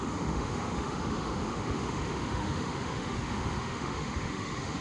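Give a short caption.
Ocean surf washing in, swelling and easing in waves, with wind buffeting the microphone.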